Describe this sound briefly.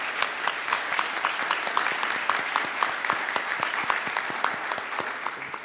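Audience applauding.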